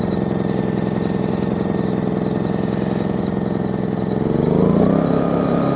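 Westinghouse iGen2200 inverter generator's small four-stroke engine running steadily, then speeding up to a higher, steady pitch about four and a half seconds in.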